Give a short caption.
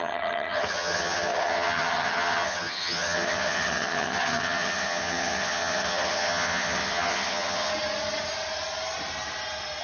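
TC-3 toy quadcopter drone in flight, its small motors and propellers whining steadily.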